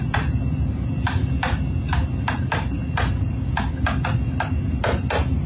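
Stylus tip tapping and clicking against a pen-input screen while numbers are handwritten: an irregular run of short, sharp clicks, a few a second.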